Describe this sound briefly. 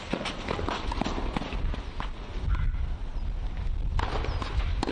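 Tennis being played on a clay court: repeated sharp racket hits on the ball during rallies, over a steady low rumble.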